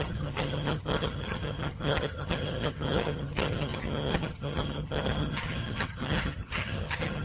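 A runner's footsteps on a trail, a steady rhythm of a little over two strikes a second, over a low rumble.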